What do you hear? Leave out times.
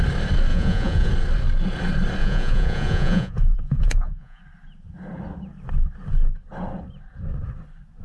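Bajaj Pulsar NS200's single-cylinder engine running hard under load as the motorcycle rides a rough, rocky dirt track.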